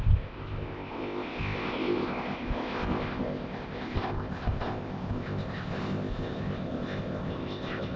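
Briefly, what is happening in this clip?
Boeing 767-300F freighter's twin General Electric CF6 turbofans at takeoff thrust as it lifts off and climbs away.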